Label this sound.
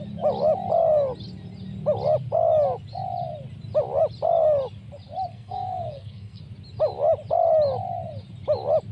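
dove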